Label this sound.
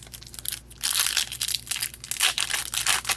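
foil wrapper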